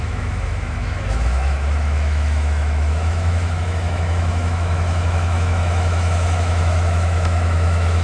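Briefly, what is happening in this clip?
Heavy diesel engines of a crawler bulldozer and a dump truck running with a steady deep hum.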